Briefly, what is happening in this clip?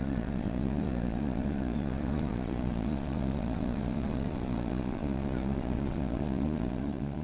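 JCB 3DX backhoe loader's diesel engine running steadily under load while the backhoe arm lifts concrete culvert pipe.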